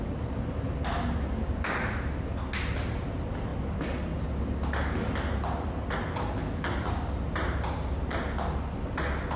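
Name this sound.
table tennis ball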